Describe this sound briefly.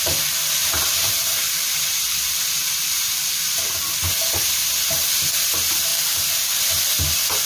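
Julienned carrot, onion, garlic and chilli sizzling as they are stir-fried in oil in a frying pan, with a steady hiss. A cooking spoon scrapes and taps irregularly against the pan as the vegetables are turned.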